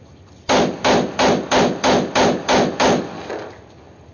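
A full-auto 14-shot .30 bore pistol firing a burst of eight shots, about three a second, each with a short echo.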